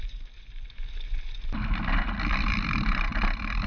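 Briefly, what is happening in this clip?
Mountain bike riding fast along a leaf-covered dirt trail: low wind buffeting on the action camera's microphone, tyres rolling over dry leaves and dirt, and occasional sharp knocks as the bike rattles over roots.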